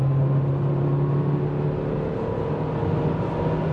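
Chery Tiggo 7 Pro SUV accelerating hard in sport mode from about 100 km/h toward 140 km/h, heard inside the cabin: a steady engine drone climbing slowly in pitch over tyre and wind noise.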